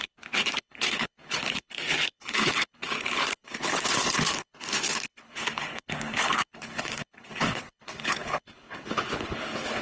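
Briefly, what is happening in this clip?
Plastic packaging and disposable diapers crinkling and rustling in quick, irregular bursts as they are handled and packed into plastic storage bins.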